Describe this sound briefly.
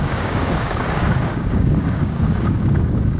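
Wind buffeting the microphone during a ski descent, with the rushing hiss of skis on snow swelling and fading.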